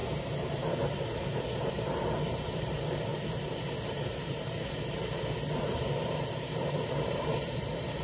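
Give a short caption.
High-flow nitrogen rushing backward through a refrigeration unit's multiple-orifice metering header and out of the open liquid line, a loud steady hiss with faint whistling tones, while a brazing torch heats the orifices; the purge is blowing wax and broken-down oil debris out of restricted orifices.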